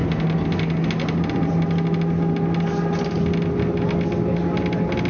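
Electric tram running, heard from inside the car: a steady low hum with continual clicking and rattling from the wheels on the rails and the car body.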